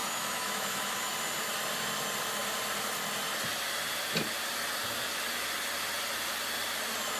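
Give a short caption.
Handheld belt sander clamped upside down as a bench sander, running steadily with a high motor whine while pieces of pallet slat are pressed onto the belt.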